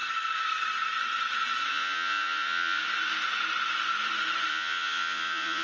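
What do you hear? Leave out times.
BMW 3 Series drifting: its tyres give one long, unbroken squeal as the car slides sideways, with the engine running underneath, its pitch rising and falling as the throttle is worked.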